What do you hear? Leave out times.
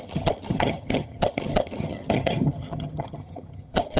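Handgun fired rapidly at close range in quick strings of shots, dozens in all, with brief pauses between strings.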